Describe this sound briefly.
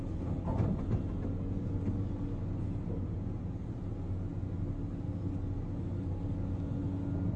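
Diesel engine of a 490-class Sumitomo excavator, heard from inside the cab, running steadily under working load. A few knocks and clatters come as the bucket dumps soil into a dump truck and digs into the trench.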